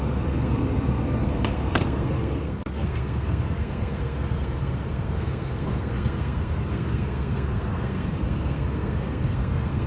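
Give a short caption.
Steady low rumble and hum inside an Airbus A320 cabin.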